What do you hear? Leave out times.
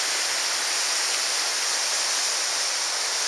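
Muddy river in flood rushing past: a steady, even rush of fast-moving water.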